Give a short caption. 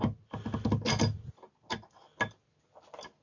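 Steel parts of a fly press clinking, rattling and scraping as it is reassembled by hand. Irregular light clicks.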